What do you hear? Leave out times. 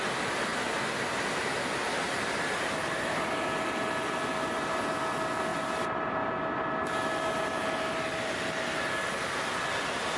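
Helicopter cabin noise in steady flight: a constant rushing drone, with a few steady whining tones that fade in and out.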